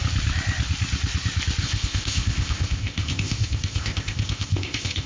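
A small engine running with a fast, steady, low chug of about ten pulses a second, under a faint hiss of minced mutton frying on a hot iron tawa. A light knock comes about four and a half seconds in.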